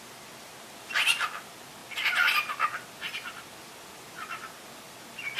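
Young cockatiel chattering in short warbling bursts, about five of them over a few seconds, two fainter than the rest.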